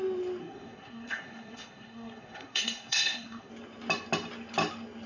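Metal chopsticks clinking against a ceramic bowl: a handful of sharp clinks, the loudest about two and a half and four and a half seconds in. It opens with a brief closed-mouth 'mm' while chewing.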